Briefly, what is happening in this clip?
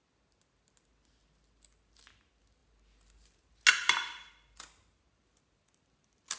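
Hands handling small plastic containers and toys: scattered sharp clicks and taps, with short crinkly rustles.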